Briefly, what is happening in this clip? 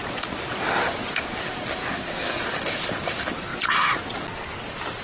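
Insects keep up one steady, high-pitched drone, with a few short clicks and chewing and smacking sounds from someone eating.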